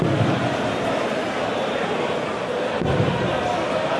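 Two steel-tip darts thudding into a Unicorn bristle dartboard, one shortly after the start and another about three seconds in, over the steady murmur of an arena crowd.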